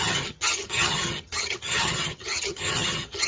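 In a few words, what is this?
chainsaw file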